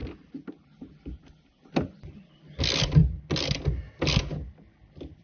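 A ratchet tightening the cable clamp onto a car battery terminal. There are a few light clicks and knocks as the clamp is seated, then three short bursts of ratcheting between about two and a half and four seconds in.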